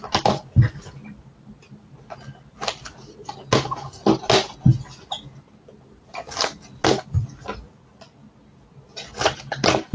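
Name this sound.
clicking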